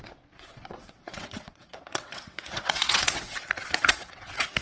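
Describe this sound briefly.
Wrapped trading-card packs crinkling and cardboard blaster boxes rustling as they are handled, with scattered light taps of packs set down on a table.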